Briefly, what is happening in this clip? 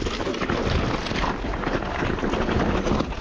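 Electric mountain bike on a fast descent, its tyres crunching over loose, dry rocks and the bike rattling with frequent knocks, under constant wind rumble on the microphone.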